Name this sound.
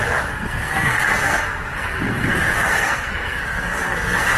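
waves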